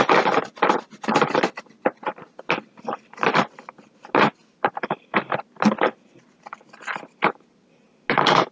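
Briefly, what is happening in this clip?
Cra-Z-Art wax crayon scribbling on paper, faint rapid back-and-forth strokes in spells with short pauses.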